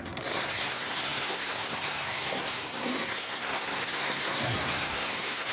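Aluminium foil being handled and crumpled, a dense, steady crinkling crackle that starts about half a second in.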